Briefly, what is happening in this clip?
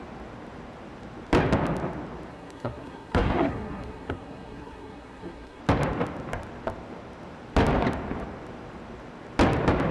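Aerial fireworks shells bursting.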